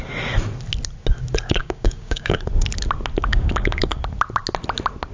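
ASMR mouth sounds made right at a condenser microphone: a quick, irregular run of wet tongue clicks and lip pops, several a second, over a low rumble from hands moving close to the microphone.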